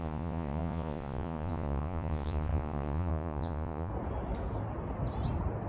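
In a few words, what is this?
bird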